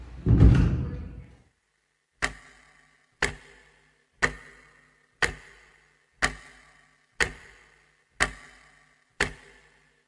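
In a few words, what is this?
clock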